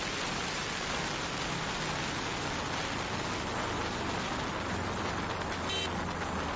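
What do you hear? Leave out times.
Riding a two-wheeler through city traffic: steady wind and road roar on the microphone over an engine drone that rises and falls.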